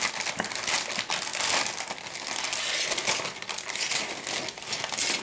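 A clear plastic bag crinkling loudly as plastic model-kit sprues are handled in it and pulled out, a dense run of sharp crackles.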